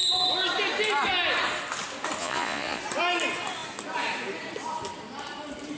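Sounds of an indoor futsal game on a wooden gym floor: ball thumps and short shoe squeaks, with shouting voices echoing in the hall.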